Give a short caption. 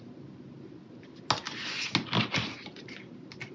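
Small scissors snipping a paper sticker, with paper and sticker rustling, light clicks and taps as it is handled on a planner page.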